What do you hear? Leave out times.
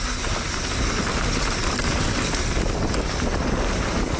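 Wind rushing over the microphone of a mountain bike on a fast downhill, over the steady crunch and rattle of tyres and bike on loose dirt and shale rock.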